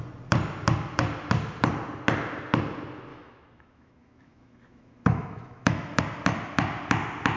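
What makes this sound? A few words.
hammer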